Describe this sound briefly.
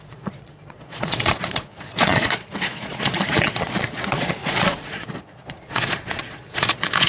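Bag fabric rustling and crinkling as hands work a stiff liner panel into a motorcycle top bag, with many short handling clicks.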